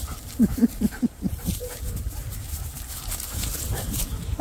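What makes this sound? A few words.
laughter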